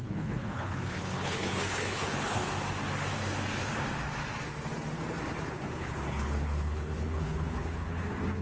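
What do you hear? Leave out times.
A run of performance cars accelerating hard away one after another, each engine revving up and dropping back at gear changes. First comes a widebody Nissan 350Z's V6.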